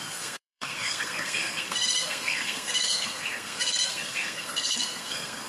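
Birds chirping against a steady outdoor hiss, with a stacked burst of calls about once a second and short gliding notes between them. A sharp click comes near the end, and there is a brief drop to dead silence under half a second in.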